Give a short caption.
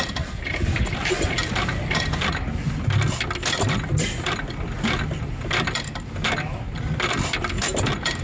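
Antique stationary gas engines running very slowly, their valve gear and igniter mechanisms clicking and clattering steadily, with an occasional low thud over a low hum.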